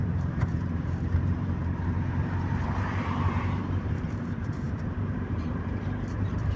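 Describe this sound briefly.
Car engine and tyre noise heard from inside the cabin while driving along a road.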